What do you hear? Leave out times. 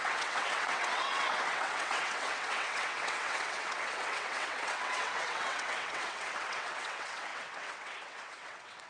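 Congregation applauding.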